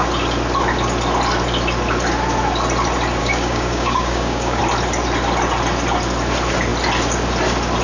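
Water dripping and trickling in an aquarium, with many small pops and splashes over a steady low hum.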